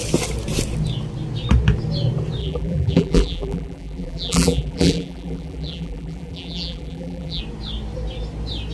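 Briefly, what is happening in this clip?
A plastic selfie-stick tripod being unpacked and handled.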